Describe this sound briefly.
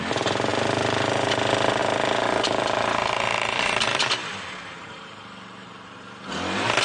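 GPD-30 under-sidewalk boring tool running as it bores through the soil.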